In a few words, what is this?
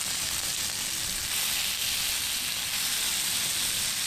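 sizzling steak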